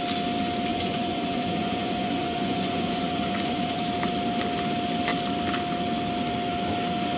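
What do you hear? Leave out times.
Shark Navigator upright vacuum cleaner running steadily with a constant high-pitched motor whine.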